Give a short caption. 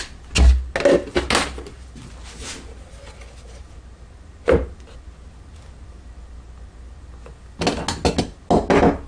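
Plywood parts and tools handled on a wooden workbench while the receiver is fitted onto its glued base plate.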